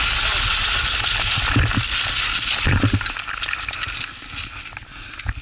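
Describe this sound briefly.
Skis hissing and scraping over snow during a downhill run, with wind rumbling on the camera microphone.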